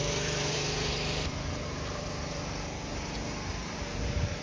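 An engine running steadily, with a hiss over it that stops about one and a half seconds in.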